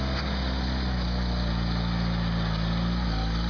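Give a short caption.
Old loader tractor's engine running steadily as it drives and works snow.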